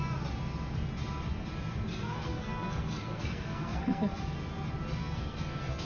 McDonalds Colomiers Pyrénées 2 allées des Pyrénées 31770 Colomiers, France - Commande chez Mcdo
4 amies qui font leur pause à Mcdo. Le bruit des friteuses, des machines. Un livreur arrive. Le bip du sans contact, du ticket qui édite. Le zip du sac à main. Le froissement des tickets. Les employés mac do, les clients. Une folle envie d'aller aux toilettes.